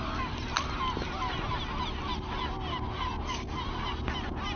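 Many birds calling at once, a busy chatter of short overlapping calls. A single sharp click about half a second in is the loudest sound.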